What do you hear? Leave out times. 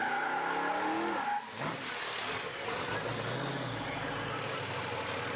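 Twin-turbo LS V8 in an Oldsmobile 442 revving hard.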